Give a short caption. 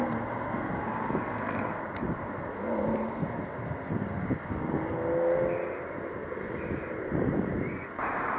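Car engines revving as cars pull away one after another, each rising in pitch through the gears.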